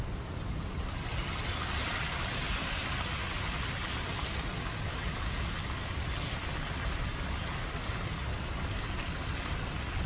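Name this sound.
frying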